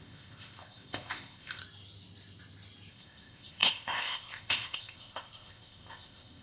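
A metal spoon clinking against a small steel pan as melted butter is scraped out over a plastic bowl of bread crumbs: a cluster of sharp clinks about four to five seconds in. Before them there is only faint rustling and a couple of small ticks from hands mixing the crumbs.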